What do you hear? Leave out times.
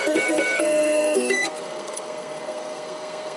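Axis stepper motors of a Tormach PCNC 1100 CNC mill whining as the table is jogged to locate the part: several short moves, each tone gliding up, holding and gliding down.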